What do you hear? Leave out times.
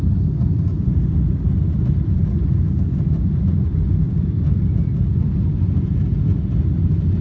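Steady low rumble of a Boeing 777-300's jet engines at climb power and the airflow around the fuselage, heard from inside the passenger cabin during the climb after takeoff.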